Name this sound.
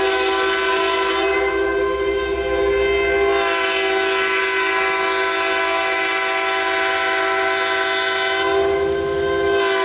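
train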